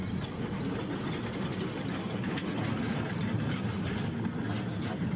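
Steel-wheeled mine ore cart rolling along narrow rails as miners push it, a steady rattling rumble of wheels on track.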